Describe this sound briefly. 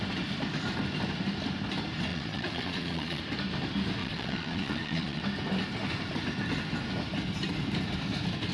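Pakistan Railways passenger coaches running past at speed, with steel wheels giving a steady rumble and a clickety-clack over the rail joints.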